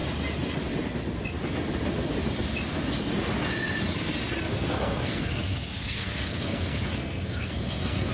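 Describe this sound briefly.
Freight train cars (tank cars, gondolas and bin-carrying flatcars) rolling past, their steel wheels making a steady rolling noise on the rail. Thin high-pitched wheel squeal runs through it, and later come repeated clicks as the wheels cross rail joints.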